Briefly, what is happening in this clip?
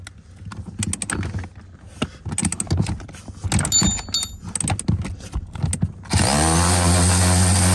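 Cordless DeWalt electric ratchet with a 13 mm socket backing out a seat-mounting bolt. Scattered clicks come first.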